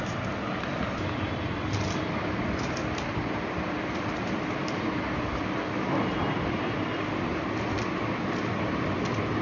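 Steady room noise with a low hum and hiss, and faint light ticks now and then.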